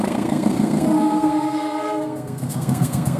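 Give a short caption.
GE CC 203 diesel-electric locomotive pulling a passenger train away under power, its engine growing steadily louder as it approaches.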